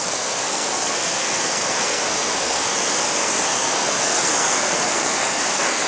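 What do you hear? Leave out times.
Ocean surf breaking and washing up the beach.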